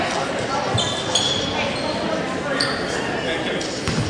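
Echoing gym crowd chatter with sneakers squeaking on the hardwood floor, about a second in and again near the end, and a basketball bouncing once on the court.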